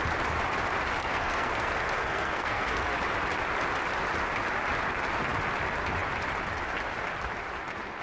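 Audience applauding steadily, the clapping fading away near the end.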